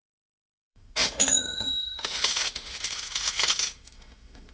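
Coins dropping and clinking together, starting about a second in, with a short bright metallic ring among the first clinks and quieter jingling near the end.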